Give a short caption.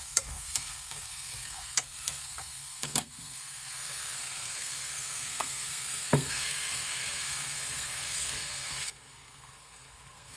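Shrimp sizzling in melted butter in a frying pan, with a few utensil clicks.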